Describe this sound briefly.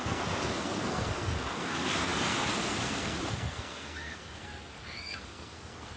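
Wind buffeting the microphone in gusts over the steady hiss of ocean surf.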